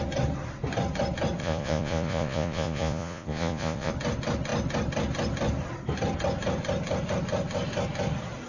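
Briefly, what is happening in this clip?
Hydraulic CNC turret punch press punching sheet metal.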